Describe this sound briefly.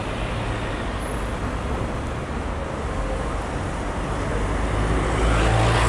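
Road traffic on a city street: a steady rush of passing cars.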